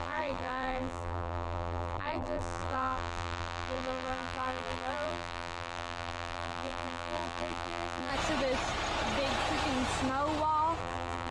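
Freightliner semi truck's diesel engine idling steadily. Short voice-like sounds, rising and falling in pitch, come and go over it several times.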